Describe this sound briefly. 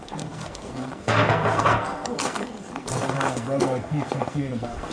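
Indistinct talking among people at a shooting range.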